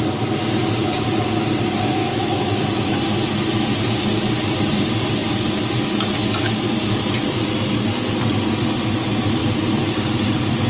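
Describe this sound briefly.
Hotteok deep-frying in a griddle pan of bubbling hot fat: a steady, continuous sizzle, with a few light metal clicks from the presses and tongs.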